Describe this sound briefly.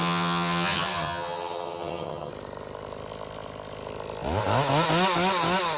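Echo 2511T top-handle chainsaw's small two-stroke engine at full throttle cutting through a black walnut log.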